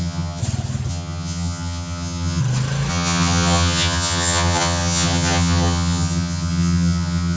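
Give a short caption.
Scattered clicks, taps and plastic rustling of packaging and keyboard parts being handled.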